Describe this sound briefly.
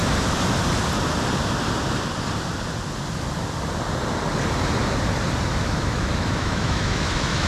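Stormy sea surf.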